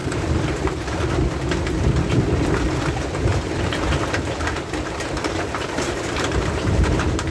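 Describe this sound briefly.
Steady rain falling close by: a dense, even patter of drops on the hut's roof and the wet ground.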